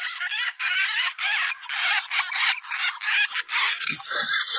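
Baby hamsters squeaking shrilly while being picked up and held in the hand, a rapid, unbroken series of high-pitched squeaks.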